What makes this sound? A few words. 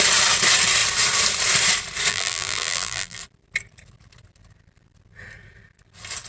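paper wrapper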